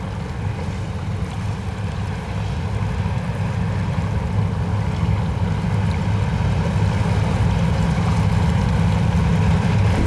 Heurteauville, France - Jumièges ferry
The Jumièges ferry charging cars and crossing the Seine river.